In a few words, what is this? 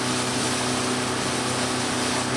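motorboat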